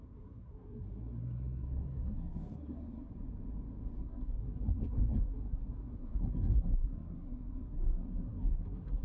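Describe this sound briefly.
Mini Clubman driving in town, heard from inside the cabin: low engine and road rumble whose engine note rises and falls as the car speeds up and slows.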